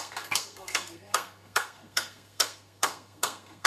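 Hands clapping a steady, even beat, about two and a half claps a second: flamenco palmas.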